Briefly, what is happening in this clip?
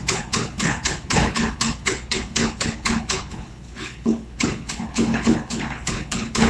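Knife chopping fresh herbs on a cutting board.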